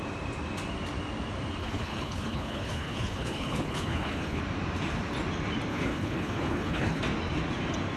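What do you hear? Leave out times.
Inside a 2005 R160A subway car with Alstom propulsion, a steady rumble of wheels and running gear grows gradually louder as the train picks up speed.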